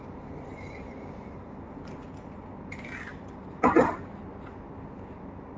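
A person coughing, a short double cough about three and a half seconds in, over faint room tone, with a soft rustle just before it.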